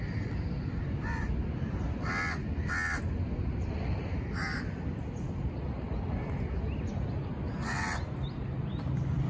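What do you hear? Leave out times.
A crow cawing, about eight short calls spaced irregularly.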